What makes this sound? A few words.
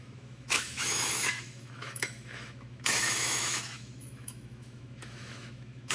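impact driver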